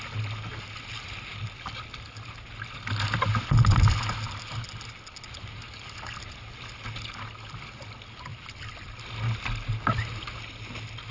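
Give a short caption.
Water splashing and slapping against a sea kayak's hull as it is paddled through choppy water.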